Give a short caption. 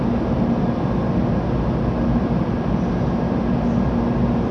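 Steady whirring hum of a stopped N700A Shinkansen train's onboard equipment, even in level, with a low droning tone under it.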